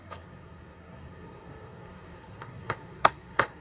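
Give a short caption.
Hammer driving nails into a wooden 2x4: four quick blows, a short pause.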